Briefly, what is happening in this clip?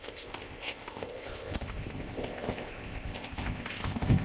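Mountain bike riding over a rough trail.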